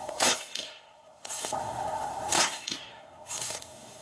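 Two suppressed shots from a 300 Blackout rifle firing subsonic 220-grain rounds, about two seconds apart, each a short sharp report.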